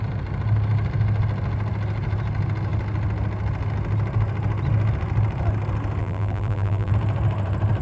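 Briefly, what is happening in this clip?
Boat engine running steadily, a low even drone that neither rises nor fades.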